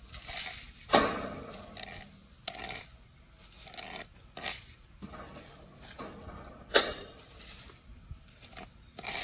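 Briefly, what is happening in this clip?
Irregular metal clicks, taps and scrapes of a screwdriver working on the wiring in an air-conditioner condenser's control box.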